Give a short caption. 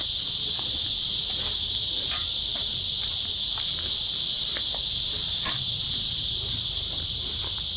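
Steady high-pitched insect chorus, with a few faint knocks and scrapes from a bolo blade working soil into a planting hole.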